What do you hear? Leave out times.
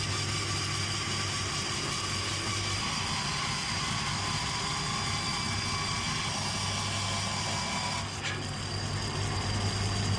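Scattered knocks and clatter of woodworking tools being handled, with two louder knocks.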